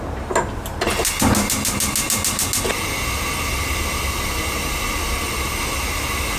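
Gas stove burner being lit: the igniter clicks rapidly, about a dozen ticks in a second and a half, then the flame catches and the burner runs with a steady hiss.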